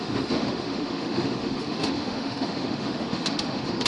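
Water spray from a Ryko Softgloss Maxx in-bay automatic car wash hitting the car's windshield and body, heard from inside the cabin as a steady rain-like hiss, with a few sharp taps near the end.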